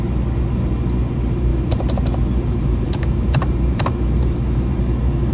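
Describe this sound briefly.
Scattered clicks of a computer keyboard and mouse as a number is typed into a settings box.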